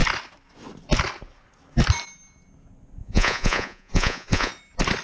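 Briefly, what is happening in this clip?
Semi-automatic rifle fired at steel targets, about nine shots.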